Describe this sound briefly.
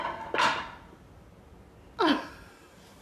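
A 10-month-old baby's wordless vocal sounds.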